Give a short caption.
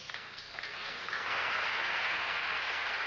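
Wrestling crowd applauding.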